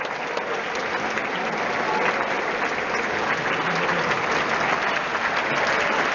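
Large opera-house audience applauding steadily, with one person's clapping close to the microphone. The sound cuts off abruptly near the end.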